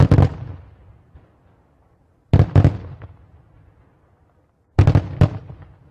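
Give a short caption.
Daytime fireworks display: aerial shells bursting with coloured smoke, each a sharp bang with a rolling echo.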